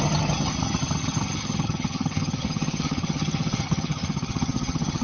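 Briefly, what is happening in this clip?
Rebuilt 1947 Clinton single-cylinder small engine running, its speed rising and falling as its carburetor is adjusted by hand.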